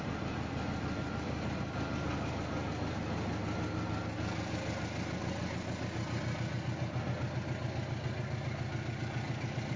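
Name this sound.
locomotive engine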